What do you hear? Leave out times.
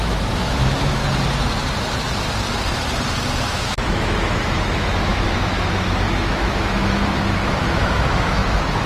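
Street traffic: car engines idling and creeping through a jammed junction, a steady low rumble.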